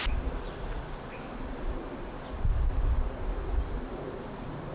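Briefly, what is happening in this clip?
Bursts of television static hiss that cut in and out abruptly.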